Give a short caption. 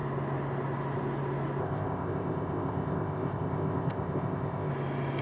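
Steady low hum.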